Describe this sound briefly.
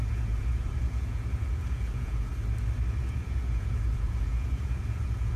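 Steady low background rumble with a faint steady hum of machinery above it.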